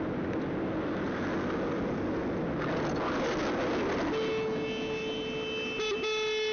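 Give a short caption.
Road and wind noise from a moving scooter in traffic.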